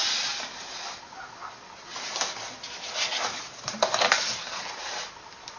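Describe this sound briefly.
Paper pages of a coloring book being turned by hand: soft rustles and swishes of paper a few times, with small handling clicks.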